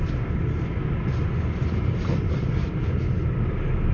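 Articulated lorry's diesel engine rumbling steadily as it creeps past close alongside, heard from inside a stopped car's cabin, growing slightly louder towards the end.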